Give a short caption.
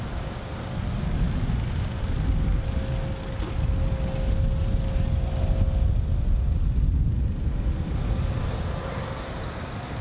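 Walk-behind greens mowers running steadily, their engine hum fading and returning, under a heavy, uneven rumble of wind on the microphone.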